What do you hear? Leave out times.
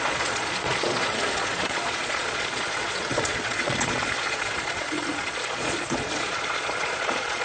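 Chicken adobo pieces frying in oil in a stainless steel pot, a steady sizzle and crackle while they are turned with slotted metal tongs. There are a few sharp clacks.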